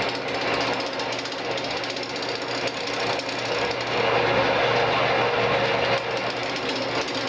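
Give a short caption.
Bowl gouge cutting an out-of-round glued-up cherry blank spinning on a wood lathe: a rapid, continuous chattering knock as the corners strike the tool in an interrupted cut, over a steady hum.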